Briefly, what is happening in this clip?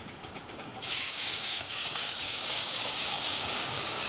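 Exmoor-built 12¼-inch gauge miniature steam locomotive working towards and past, with its train running on the rails.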